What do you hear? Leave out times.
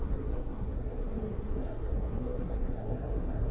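Hino tractor-trailer truck running at steady speed, its diesel engine and road noise heard from inside the cab as a steady low rumble with a faint steady hum above it.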